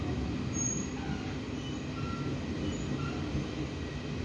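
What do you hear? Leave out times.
A Chu-Kuang express passenger coach running on the rails, heard from inside by the window: a steady rumble of wheels on track.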